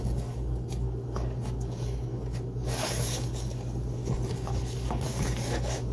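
Metal utensil scraping and spreading crunchy peanut butter across soft bread: scattered light scrapes and small clicks, with a longer, louder scrape about three seconds in, over a steady low hum.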